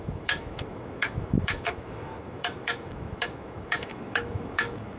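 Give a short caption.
Ratchet wrench clicking as valve cover bolts are tightened to torque spec.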